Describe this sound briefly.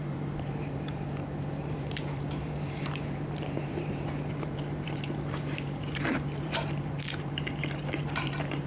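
Close-up mouth sounds of a person chewing and biting into cheesy charcoal-dough pizza: small scattered wet clicks and crunches.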